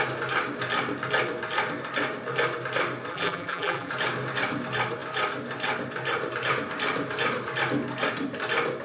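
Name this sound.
sewing machine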